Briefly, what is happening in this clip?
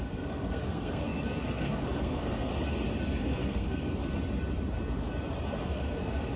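Freight train of flatcars loaded with steel pipe rolling past on the rails: a steady low rumble of wheels and cars that does not let up.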